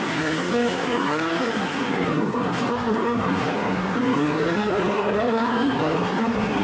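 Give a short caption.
Several stock-car engines racing on a dirt oval, overlapping one another. Their pitches keep rising under acceleration and dropping off again as the cars run through the turns, a continuous loud engine noise.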